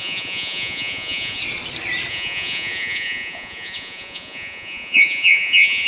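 Small birds chirping, with many short high calls overlapping. Near the end comes a louder run of sharp notes, about four a second.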